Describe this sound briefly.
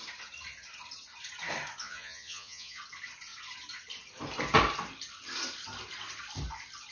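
Aquarium water running and trickling, a steady faint wash, with several brief louder noises.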